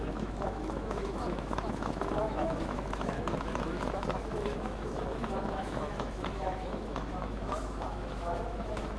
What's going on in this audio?
Suitcases are moving (rolling) down the platform
People talking
Voronezh main rail-way terminal